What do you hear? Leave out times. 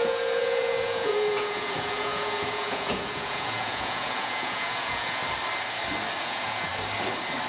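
Hand-held hair dryer blowing steadily.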